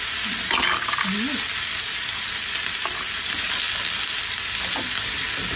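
Oil sizzling steadily in a nonstick frying pan as tofu, ground pork and fresh celery are stir-fried, with a spatula scraping and tapping in the pan. There is one loud clatter against the pan about half a second in.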